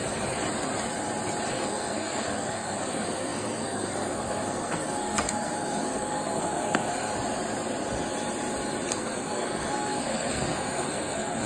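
Shark vacuum cleaner running steadily while it is pushed over carpet, with a few short sharp clicks of debris being sucked up the wand.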